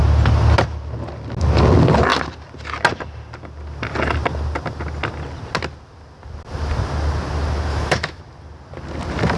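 Skateboard rolling on asphalt, its wheels rumbling, with sharp clacks every two to three seconds.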